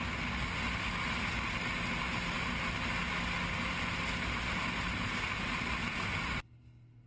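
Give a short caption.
Noble M400's twin-turbo V6 engine cruising at steady revs, nearly buried under loud wind and road rush on an outside-mounted camera.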